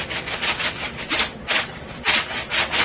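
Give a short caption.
Bacon bits being shaken out of a container onto a salad.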